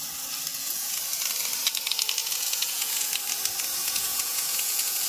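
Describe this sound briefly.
Small electric water pump starting up and running with a steady hum.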